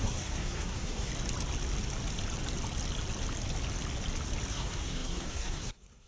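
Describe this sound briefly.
Water rushing steadily through a breach in a beaver dam, heard through a trail camera's microphone.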